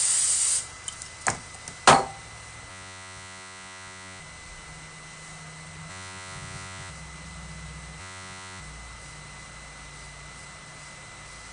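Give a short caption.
Steady low room hum with a faint high whine.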